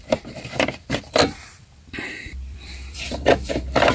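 A BMW F30's cigarette lighter socket being wiggled and pried out of the plastic centre-console trim: a run of sharp clicks and knocks, the loudest about one and a half seconds in, then quieter rubbing with a low steady hum and a few more clicks as the socket comes free.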